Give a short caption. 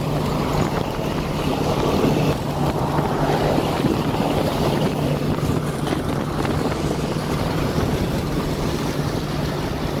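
Wind and road noise inside a vehicle travelling at highway speed with the side window open.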